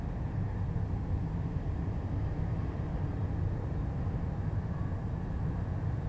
MInsk night drone from the 6th floor hotel room window
1 August 2015, 23:25